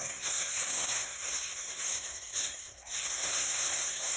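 Thin plastic shopping bag rustling and crinkling in irregular bursts as a kitten shifts about inside it.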